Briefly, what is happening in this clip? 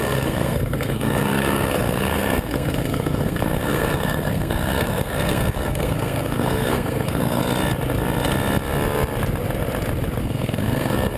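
Small dirt bike engine running while riding, its pitch rising and falling with the throttle, heard from a helmet-mounted camera.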